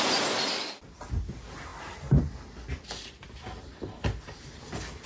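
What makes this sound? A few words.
outdoor ambience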